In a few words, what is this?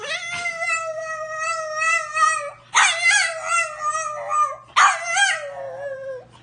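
dog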